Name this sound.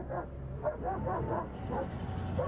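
dog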